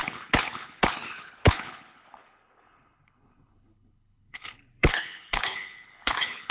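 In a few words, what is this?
revolver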